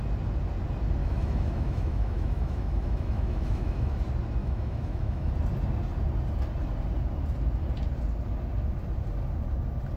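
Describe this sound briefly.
A city bus on the move, with a steady low rumble of engine and road noise.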